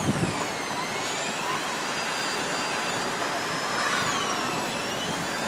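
Steady background hum from a distant motor, with a faint high whine that slowly wavers down and up in pitch.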